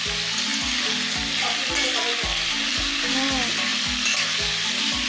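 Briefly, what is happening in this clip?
Vegetable pieces (potato, brinjal, ridge gourd) sizzling in hot oil in a metal kadai while a flat metal spatula stirs and turns them, scraping and knocking against the pan.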